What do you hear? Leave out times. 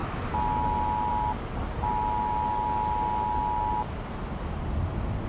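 A phone's cell-broadcast emergency alert tone: two tones sounding together in a repeating pattern of one long blast and two short ones, three long blasts in all.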